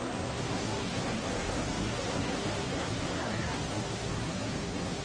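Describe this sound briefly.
Steady, loud rush of falling water from the Manavgat Waterfall: an even noise without a break.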